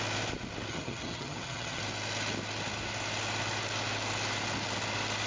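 Perkins six-cylinder 5.8-litre diesel engine of a tracked bog ditcher running steadily under load, with a constant low hum, while the Pirelli ditching wheel cuts and throws peat.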